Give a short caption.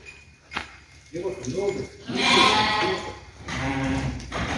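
Sheep and lambs bleating in a barn: several long, wavering bleats, one after another.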